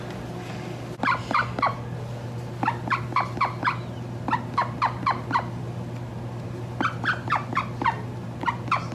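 Female call duck quacking in quick runs of four to six short quacks, five runs in all with brief pauses between them.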